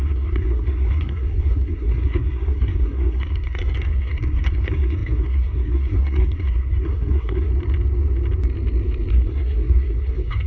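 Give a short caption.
Steady rumble of wind buffeting a moving camera's microphone, with tyre noise on a wet road, while riding a bicycle along a country lane.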